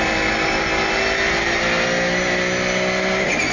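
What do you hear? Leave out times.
BMW E46 M3 race car engine heard from inside the cockpit, climbing in pitch at full throttle and dropping back at each upshift.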